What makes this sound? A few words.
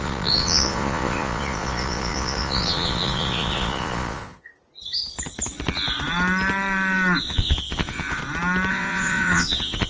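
cow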